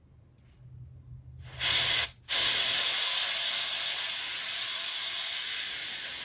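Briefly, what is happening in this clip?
Airbrush spraying paint: a high, steady hiss of air that starts and stops as the trigger is worked.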